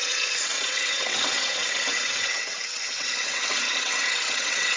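Refrigerant rushing out of a newly installed heat pump's opened service valve into the evacuated line set: a steady hiss that fills the line set after the vacuum.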